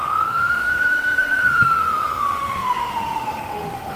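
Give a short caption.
Emergency vehicle siren wailing.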